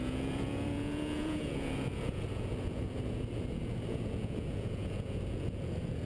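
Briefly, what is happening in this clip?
Sport bike engine running at speed under a steady rush of wind and road noise, heard from the bike itself.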